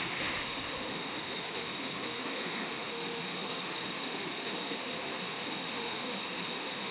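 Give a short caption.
Horizontal band sawmill running and cutting lengthwise through a large log.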